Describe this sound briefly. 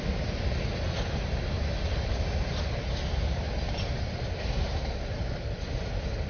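Freight train cars rolling past on the rails, a loud low rumble with rattle.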